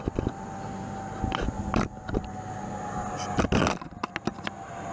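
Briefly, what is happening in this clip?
Loose soil being tamped down.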